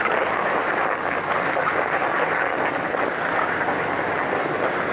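Head Kore skis sliding and scraping over groomed snow at speed: a steady rushing hiss with no pauses.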